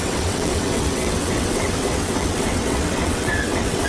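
Locomotives at a station platform: a ČD class 742 diesel locomotive's engine running with a low, regular throb, mixed with the noise of the steam locomotive working alongside it. A few faint high squeaks come near the end.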